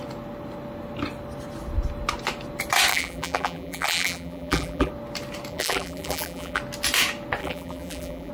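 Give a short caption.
Repeated sharp clicks and snaps of a CARL six-hole diary punch as sheets are seated in its magnetic guide and punched. The strokes come irregularly, with quieter paper handling between them.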